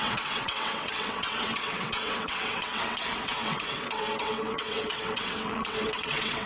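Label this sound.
hammer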